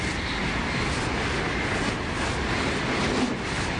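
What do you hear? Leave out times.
ICE high-speed train passing at speed.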